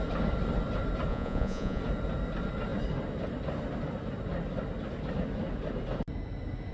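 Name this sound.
train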